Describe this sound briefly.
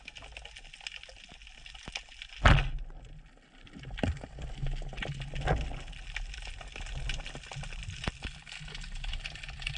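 Water noise heard through an underwater camera housing as a spearfisher swims.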